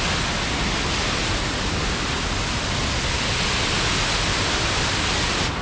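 Yosemite Falls: a loud, steady rush of falling water with no separate sounds in it. The highest part of the hiss drops away about a second before the end.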